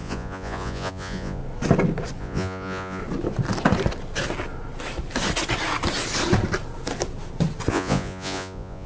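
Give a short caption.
Foam packing sheet being lifted and slid out of a cardboard box, rustling and scraping irregularly, with a couple of sharp knocks.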